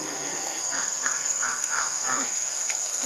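Steady high-pitched insect chirring, typical of crickets. A little over half a second in, a bird gives about five short calls in quick succession.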